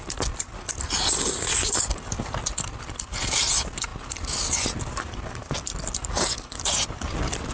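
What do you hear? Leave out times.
Close-miked eating of roast chicken by hand: biting and chewing, heard as a dense, irregular run of sharp mouth clicks and smacks.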